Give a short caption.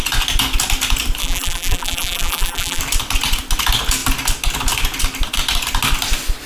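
Typing on a computer keyboard.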